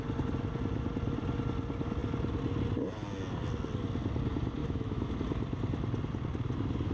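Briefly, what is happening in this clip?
Several motocross bikes running at close range, loud and steady, with the throttles blipped up and down now and then.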